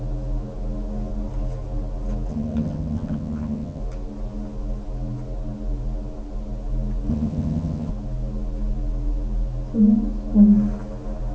quarry, Marušići, Croatia - void voices - stony chambers of exploitation - borehole
winter, slow walk around while reading from strips of paper